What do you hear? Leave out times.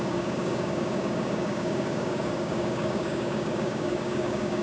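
A steady mechanical hum from a small running motor, holding a few even tones without change.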